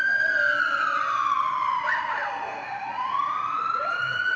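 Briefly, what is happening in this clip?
Emergency vehicle siren on a slow wail.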